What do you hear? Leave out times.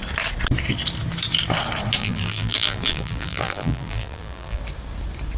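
Close handling of a Kinder Surprise egg's plastic capsule and folded paper leaflet: crinkling and tearing with a few sharp clicks.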